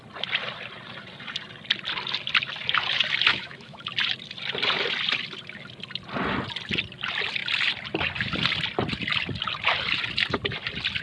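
Water splashing and trickling aboard a small fishing boat, with irregular knocks as fish are handled in a tub, over a steady low hum.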